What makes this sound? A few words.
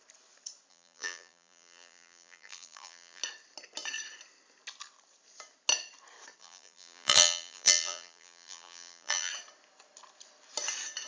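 cutlery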